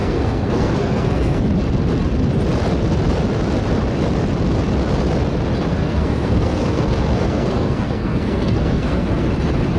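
Freight train's covered hopper cars rolling past: a steady rumble of steel wheels on the rails.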